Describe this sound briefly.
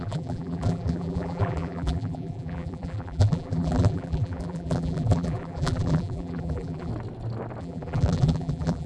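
Wind buffeting the microphone of a helmet camera on a moving bicycle, over a steady low rumble of road and traffic.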